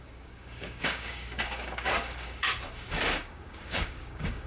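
A plastic-wrapped crib mattress being lowered and shifted into a wooden crib: a string of short rustles and scuffs, with a sharper knock against the frame about two and a half seconds in.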